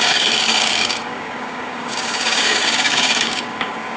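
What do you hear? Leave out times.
Bowl gouge cutting a spinning wood blank on a lathe.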